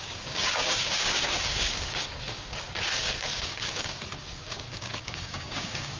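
Leaves crackling and rustling as they are torn off a cluster of longan fruit by hand, in several short bursts between about a half and four seconds in, then only faint handling.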